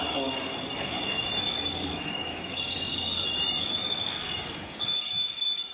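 Glasgow Subway train pulling into the platform and slowing, its wheels squealing in several high tones that waver in pitch over a low rumble.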